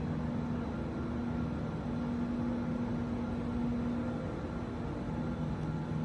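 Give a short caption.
Continuous din of a non-woven fabric production line, machinery running steadily with several humming tones that swell and fade.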